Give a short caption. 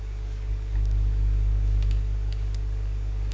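Scattered clicks of a computer mouse and keyboard keys over a steady low electrical hum.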